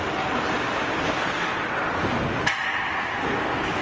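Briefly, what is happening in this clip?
Ice-arena ringette game.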